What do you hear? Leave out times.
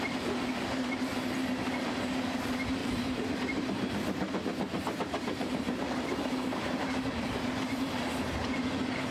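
Freight train of covered hopper cars rolling past close by: a steady rumble of steel wheels with continual clickety-clack over the rail joints.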